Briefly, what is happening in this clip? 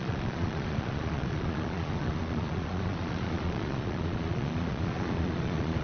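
Steady rush of ocean surf breaking and washing up onto the beach.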